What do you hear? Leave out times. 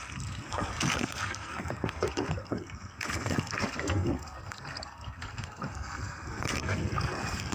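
Sea water splashing and sloshing around a small fishing boat, with scattered sharp knocks and clicks.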